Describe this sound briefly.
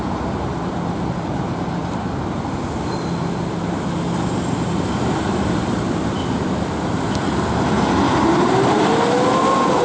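Urban road traffic at an intersection: a steady hum of running engines and tyre noise.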